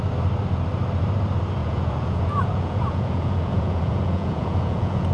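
Ford Super Duty pickup's engine running hard under load as it drags a weight-transfer pulling sled, a steady low drone that holds without letting up.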